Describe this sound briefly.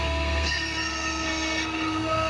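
Case tracked excavator's diesel engine and hydraulics working under load as it swings and dumps a bucket of dirt into a dump truck.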